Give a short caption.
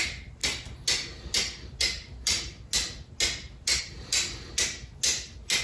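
A flint-and-steel steel striker hitting the same edge of a small chert flake again and again.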